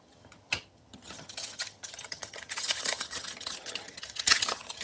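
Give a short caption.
Foil trading-card pack wrappers crinkling and tearing as they are ripped open by hand, in irregular bursts of rustling.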